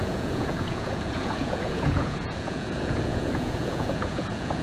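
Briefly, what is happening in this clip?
Water pouring over and through a low stone dam spillway and rushing past in a fast current.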